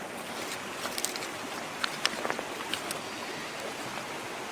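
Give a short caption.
Steady rushing of a shallow river flowing over rocks.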